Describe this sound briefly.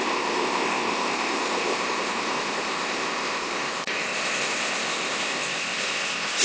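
Volvo lorry's diesel engine running steadily to drive its lorry-mounted crane, with a steady whine. Several sharp clanks and knocks stand out over it.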